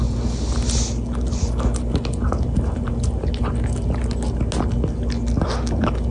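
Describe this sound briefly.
Small dog gnawing on a lamb chop bone.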